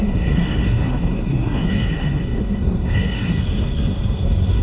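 Steady night insect chorus, crickets chirring in one unbroken high tone over a low rumble. Three short high-pitched calls stand out, about a second and a half apart.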